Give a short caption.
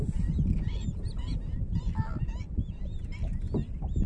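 A flock of greater flamingos calling in flight: many short, goose-like honks overlapping throughout.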